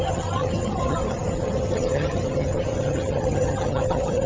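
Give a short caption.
Small passenger boat's engine running steadily under way: a constant drone with a steady high hum.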